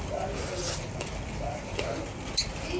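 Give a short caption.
Crunching bite into a crisp fried tortilla topped with salsa.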